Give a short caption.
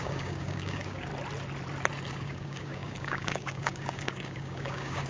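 Lake water lapping and sloshing at the edge among swimming mute swans and mallards, coming in several splashy bursts over a steady low hum.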